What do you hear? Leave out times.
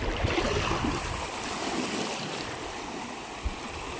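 Small ocean waves washing into a narrow rocky channel and foaming over the rocks.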